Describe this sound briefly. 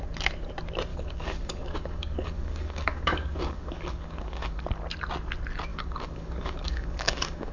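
Close-up eating sounds: raw vegetables being bitten and chewed, with many sharp, irregular crunches, over a steady low hum.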